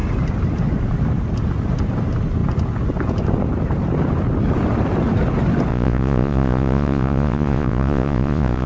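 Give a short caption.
SsangYong Rexton SUV driving along a dirt and gravel forest road: a steady low drone of engine and tyres, mixed with wind buffeting a microphone mounted on the hood.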